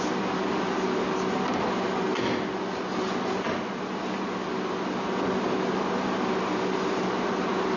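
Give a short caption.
A few short knocks and rubs as a metal reinforcing piece is handled and pressed up against the inside of a car's roof, over a steady hum.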